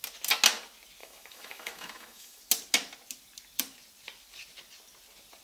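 A few short crackles and clicks of packing material being handled: blue packing tape and a small plastic shipping piece pulled off a printer. The loudest come a little under half a second in and about two and a half seconds in, with quiet between.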